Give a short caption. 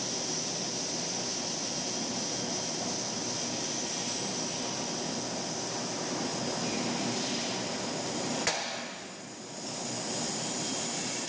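Plastic blow-moulding machine running: a steady loud hiss and hum with a high whine on top.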